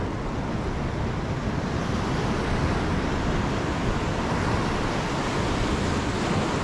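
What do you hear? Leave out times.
Surf breaking and washing up a sandy beach.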